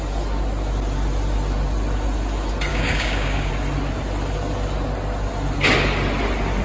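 Automatic painting line for fiber cement boards running: a steady machinery hum with a low drone. Two short hisses of air cut through, about three and six seconds in, the second louder.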